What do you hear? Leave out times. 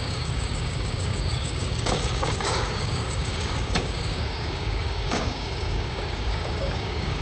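Insects, likely crickets, trilling steadily at a high pitch over a low rumble.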